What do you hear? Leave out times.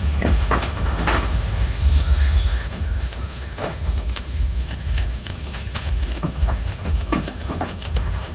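A goat tearing at and chewing leafy awar-awar (Ficus septica) stems: irregular crisp crunches and snaps of leaves and stalks. A steady high-pitched insect drone runs underneath.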